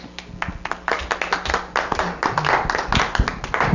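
A small group applauding: scattered, irregular hand claps that thicken about a second in and carry on through the rest.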